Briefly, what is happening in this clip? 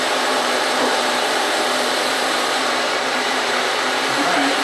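Milling machine spindle running steadily through a Volstro rotary milling head.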